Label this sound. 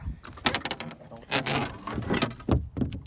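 boat handling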